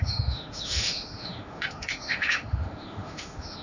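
Small birds chirping on and off, with a quick run of short chirps about one and a half seconds in. A low rumble near the start.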